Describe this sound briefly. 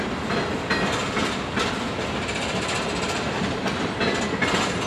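Freight train of open-top hopper cars rolling steadily past, the wheels clicking over the rail joints again and again under a continuous rumble.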